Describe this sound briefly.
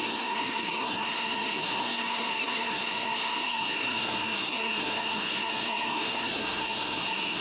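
HFU-3A hydraulic underground drilling rig running steadily while drilling.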